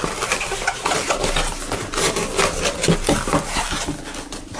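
Paper and cardboard rustling and scraping as hands work a folded paper poster out of a tightly packed cardboard box, with scattered small clicks and taps.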